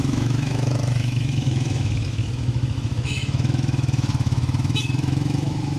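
Small motorcycle engines running at low speed close by, a steady low putter. Two brief high chirps sound about three and five seconds in.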